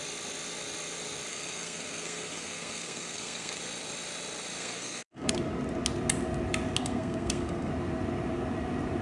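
Kitchen blender motor running steadily with a faint high whine for about five seconds, pureeing cooked lentils. Then, after a short break, a louder steady low hum with a few sharp clicks of a utensil against the pan as the purée is added.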